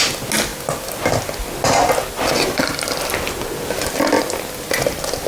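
Hot apple compote being scraped out of a stainless steel saucepan with a silicone spatula onto a sponge cake base: scattered soft wet plops and light taps of the spatula against the pot, at irregular intervals.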